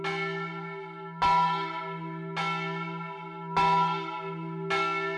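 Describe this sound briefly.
A single church bell swinging in its tower frame.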